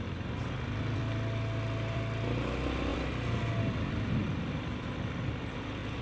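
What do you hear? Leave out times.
Small motorcycle engine running steadily at low speed.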